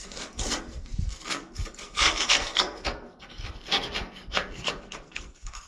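A metal hand tool scraping dirt and gravel out of a crack in a gold dredge's steel trommel, in a series of short, uneven scraping strokes.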